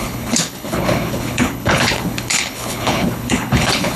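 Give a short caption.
Small metallic clicks and rattles of rocker box nuts being threaded onto their studs on a Shovelhead cylinder head.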